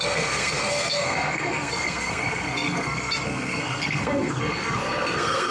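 XCMG crawler excavator at work, its diesel engine running steadily as it swings a bucket of soil over a tipper truck and empties it. A few light clinks are heard over the machine noise.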